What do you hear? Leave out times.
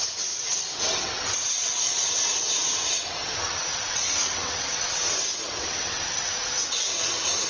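Power tools running during building work: a high whine that repeatedly speeds up and cuts off, over steady scraping and sawing noise.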